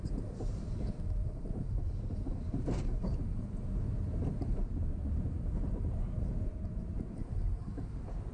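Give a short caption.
Car driving along a city street, heard from inside the cabin: a steady low rumble of engine and road noise.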